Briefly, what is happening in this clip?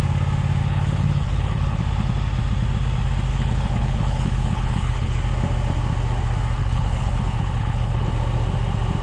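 Triumph motorcycle engine running while riding, with wind noise on a chest-mounted microphone. The low engine note shifts up and down a few times.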